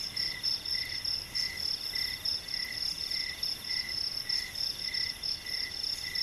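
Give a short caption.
Night insects calling steadily.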